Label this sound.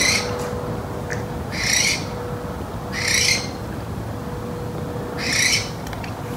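owl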